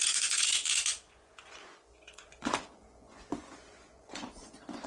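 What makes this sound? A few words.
fidget toy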